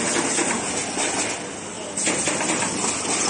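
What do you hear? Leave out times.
Automatic corrugated carton partition assembly machine running.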